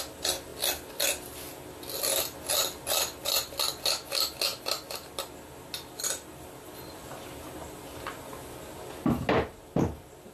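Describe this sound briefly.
A copper hand tool is worked along the edge of a knapped stone blade held on a leather pad. There are two stretches of scraping.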